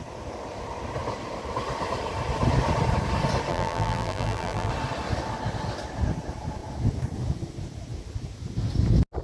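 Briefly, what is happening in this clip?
A Gatwick Express electric multiple unit passing on the main line, with rumble and wheel noise on the rails.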